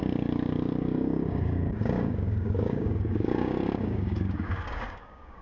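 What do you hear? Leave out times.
A 125cc single-cylinder four-stroke pit bike engine revving and running as the bike is ridden for wheelies, its pitch repeatedly rising and falling.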